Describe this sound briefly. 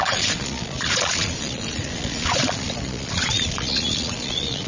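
Hands splashing and sloshing in shallow, muddy field water while grabbing at catfish: scattered short splashes.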